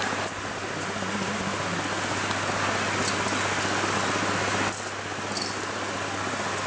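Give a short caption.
Steady rush of a wide, shallow river running over rocks and rapids, with a low hum underneath and scattered light clicks.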